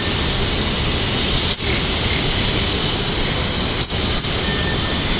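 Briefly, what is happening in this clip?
Forest ambience: a steady high insect buzz.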